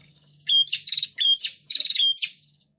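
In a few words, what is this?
songbird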